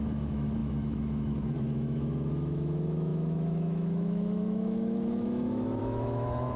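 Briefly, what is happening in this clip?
Motorcycle engine heard on board while riding.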